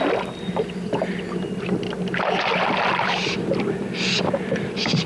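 A muskie splashing at the surface as it strikes a floating fly, then more bursts of water splashing and sloshing.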